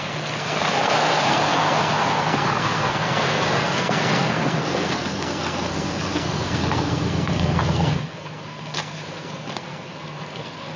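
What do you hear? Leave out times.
2015 Porsche Cayenne S's 3.6-litre twin-turbo V6 running at low revs as it crawls along a muddy off-road track, with tyres splashing through mud and water.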